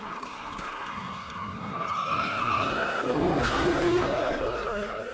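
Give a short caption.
Chevrolet Camaro doing donuts.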